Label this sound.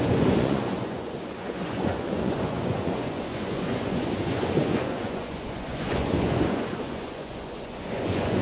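ocean waves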